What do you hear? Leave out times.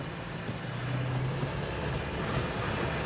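Car heard from inside the cabin while driving on a wet road.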